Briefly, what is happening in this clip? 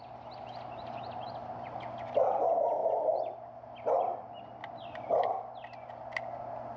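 A dog barking over and over at irregular intervals, short loud barks, some in quick runs of two or three, over a steady low hum.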